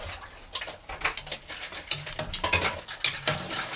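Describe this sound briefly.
Kitchen handling noises: an irregular run of light clicks and knocks of dishes and utensils.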